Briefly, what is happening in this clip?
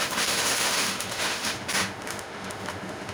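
Clear plastic saree packaging crinkling and rustling as it is handled.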